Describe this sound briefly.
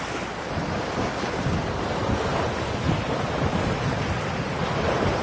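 Wind buffeting the microphone over water rushing along the hull of a sailing yacht under way, a steady rushing noise with no distinct events.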